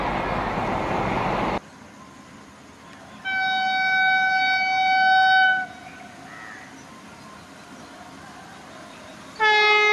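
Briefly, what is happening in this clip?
An Indian Railways train passing at speed.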